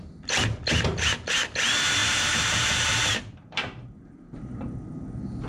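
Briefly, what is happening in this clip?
Cordless drill spinning a socket on an extension to back out an 11/32-inch bolt: a few short trigger bursts.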